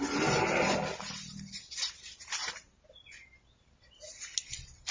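Paper butter wrapper rustling and crinkling as it is unfolded, then a few faint clicks and taps as a table knife cuts into the butter block.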